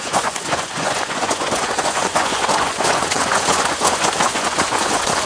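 Footsteps of many runners on a gravel path as a pack jogs past: a dense, irregular patter of footfalls, busiest around the middle.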